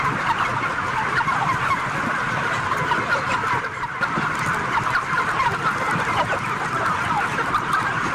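Loud, dense chatter of a crowded flock of broiler chickens: many short clucks and peeps overlapping into one continuous din.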